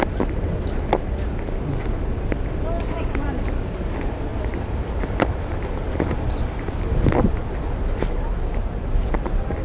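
City street ambience heard through a body-worn camera in a jacket pocket: a steady low traffic rumble with sharp clicks and knocks from the camera rubbing and bumping in the pocket as its wearer walks, the loudest a knock about seven and a half seconds in. Faint voices of passersby come through now and then.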